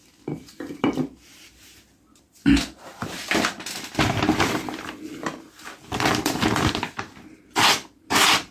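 A few knocks of handling, then a paper leaflet rustling and crinkling in the hands, with short slicing strokes of a sharp knife blade cutting through it near the end: a paper-cutting test of a freshly stropped edge.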